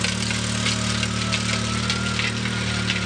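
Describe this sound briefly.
Four-wheeler (ATV) engine running steadily under load as it tows a disc harrow through garden soil, with clatter from the disc gangs while it is close.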